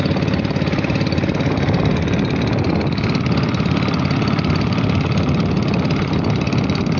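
Small fishing boat's engine running steadily while the boat is under way.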